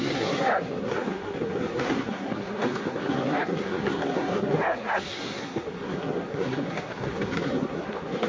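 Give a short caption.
Dog sled running over packed snow: the runners make a steady grinding hiss, and the team of huskies gives a few short yelps now and then.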